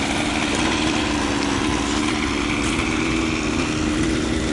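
Nitro glow engine of an Align T-Rex 700N RC helicopter idling steadily.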